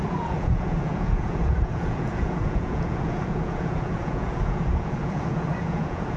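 Steady low rumble and hiss of a vehicle in motion.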